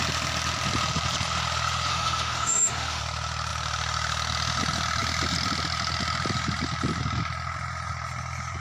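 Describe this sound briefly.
Massey Ferguson 240 tractor's diesel engine running steadily under load as it pulls a tillage implement through the field, with a steady whine over the engine note.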